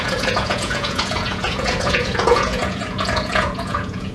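Shaken cocktail trickling faintly in a thin stream from a stainless-steel three-part cocktail shaker into a cocktail glass. The pour tails off near the end.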